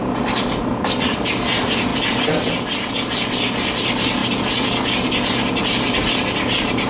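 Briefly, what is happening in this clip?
Whisking in a small bowl with a hand-held utensil, a fast run of scraping strokes against the bowl, broken by a few brief pauses. Underneath is a steady hum made of several steady tones.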